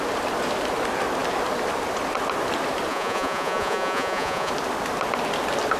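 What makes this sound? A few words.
ambience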